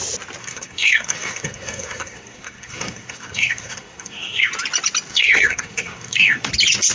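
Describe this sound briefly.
Budgerigars chirping in many short, quick downward-sweeping calls, with scattered sharp clicks among them.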